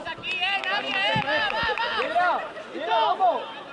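Several voices shouting and calling at once across an open football pitch, with crowd chatter behind them.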